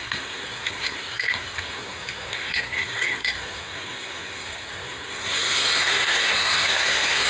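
Metal spatula clinking and scraping against a metal kadai as a thick spice paste is stirred and fried. About five seconds in, water poured into the hot pan sets off a loud, steady sizzling, the loudest sound here.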